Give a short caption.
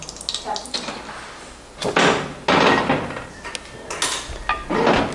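Kitchen clatter of pots and pans being handled on a gas stove.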